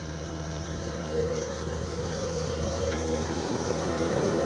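Skid-steer loader's diesel engine running steadily, a low hum with a thin steady whine above it, slowly growing louder as the machine approaches.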